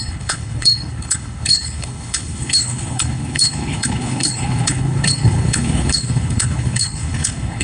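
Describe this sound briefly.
Zippo lighter lid flipped open and snapped shut over and over.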